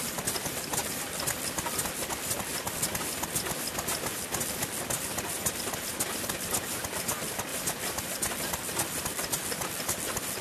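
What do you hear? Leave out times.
Several vintage Japanese stationary kerosene engines running together, their overlapping exhaust pops and clatter making a dense, irregular patter of sharp knocks.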